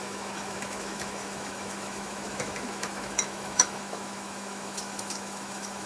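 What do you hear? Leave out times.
A spoon scraping and tapping as it scoops zucchini pulp into a skillet, heard as scattered small clicks over a steady low hum.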